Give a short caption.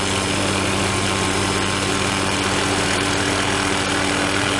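MD 500-series light helicopter hovering: a steady turbine and rotor noise with a strong low hum.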